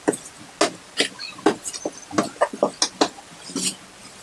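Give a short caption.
Hands rounding a ball of yeast dough on a floured countertop: faint, irregular soft taps and pats as the palm and fingers press and turn the dough against the counter.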